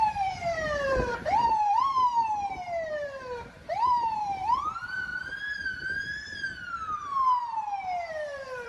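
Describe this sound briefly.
Emergency vehicle siren gliding.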